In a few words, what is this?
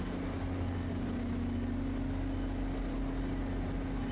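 train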